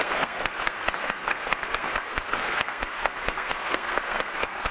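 Studio audience applauding, a dense patter of many hands clapping.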